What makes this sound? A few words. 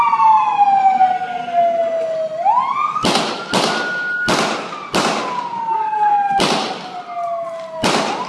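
gunshots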